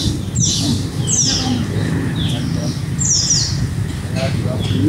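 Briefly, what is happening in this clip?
Small birds chirping.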